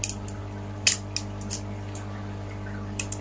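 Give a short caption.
Scissors snipping a plastic drinking straw shorter: irregular sharp snips and clicks.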